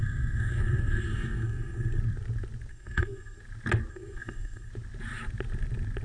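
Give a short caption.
Low rumble of wind on the handlebar-mounted camera's microphone and a bicycle rolling over a gravel path, with a few sharp knocks.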